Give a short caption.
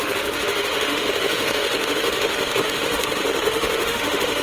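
Electric sewing machine running steadily at a fast, even stitch rate while sewing a zigzag seam along a fabric edge.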